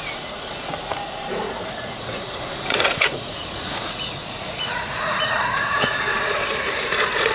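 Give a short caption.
Hot water poured into a glass teapot.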